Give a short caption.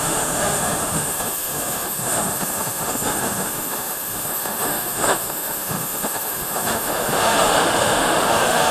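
LPG canister burner running under a titanium pot of water close to the boil.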